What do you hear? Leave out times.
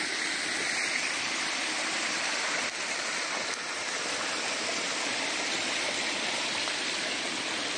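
A small stream's steady rushing and splashing as it pours over rock ledges at the head of a waterfall.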